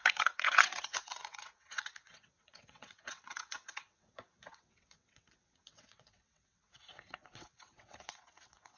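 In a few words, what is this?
toy packaging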